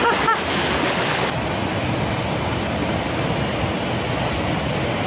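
River water rushing steadily, an even unbroken noise, with two short pitched calls right at the start.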